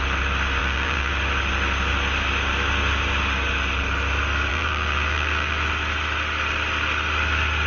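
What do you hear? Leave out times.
Paramotor engine and propeller running steadily in flight, the pitch wavering slightly a few times as the throttle shifts.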